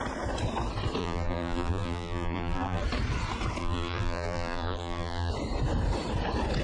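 Mountain bike rolling down a dirt forest singletrack: wind buffeting the handlebar camera's microphone over the hiss of tyres on dirt and the rattle of the bike over bumps, with a sharper clatter about two and a half seconds in.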